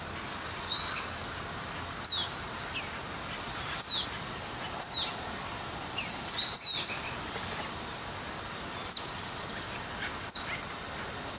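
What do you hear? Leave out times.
California quail chicks peeping.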